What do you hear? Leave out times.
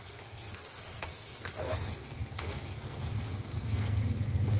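Chicken adobo simmering and sizzling in a wok over a wood fire, with a steady hiss and occasional sharp clicks.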